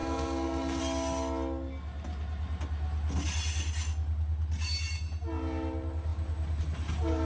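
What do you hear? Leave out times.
Norfolk Southern SD40-2 diesel locomotive approaching and passing, blowing its Leslie RS-3L three-chime air horn in the long, long, short, long pattern of the grade-crossing signal.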